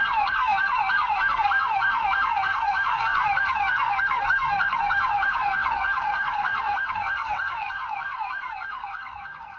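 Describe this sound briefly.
Emergency vehicle siren sounding a fast, repeating up-and-down wail.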